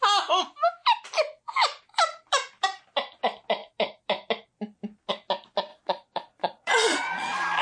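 A woman laughing hard in a long run of rapid 'ha' pulses, about three a second, lasting several seconds. Shortly before the end, a louder noisy sound with a couple of steady tones cuts in.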